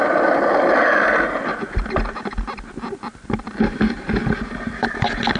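Skateboard wheels rolling over rough asphalt, a steady rumble that fades out about one and a half seconds in. It gives way to a run of irregular clacks and knocks from the board as it is kicked up and flipped, loudest in the last couple of seconds.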